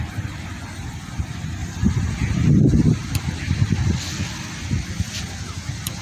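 Wind buffeting the microphone: an uneven low rumble that swells in a gust about three seconds in.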